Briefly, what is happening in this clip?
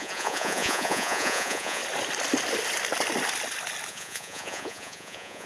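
Golden retrievers wading through shallow river water.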